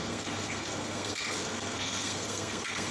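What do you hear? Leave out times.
Eggs sizzling in hot oil in a wok, while a metal spatula scrapes and taps against the pan with irregular clinks.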